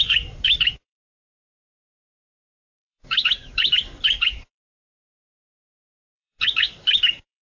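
Caged bulbul calling: three short phrases of two to four quick chirping notes, about three seconds apart.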